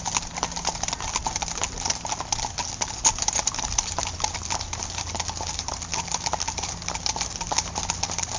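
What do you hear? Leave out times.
Many horses' hooves clip-clopping on a wet paved street as a group of riders moves along at a walk: a dense, irregular clatter of hoofbeats.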